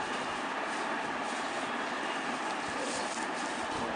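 Steady background noise, an even hiss with no clear source, with a few faint light ticks about three seconds in.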